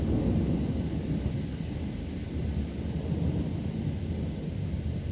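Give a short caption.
Thunder rumbling.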